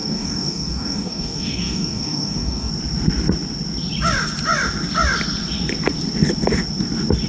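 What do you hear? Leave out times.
Crows cawing in the distance over a steady high-pitched tone.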